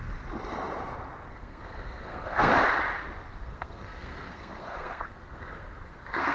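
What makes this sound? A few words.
waves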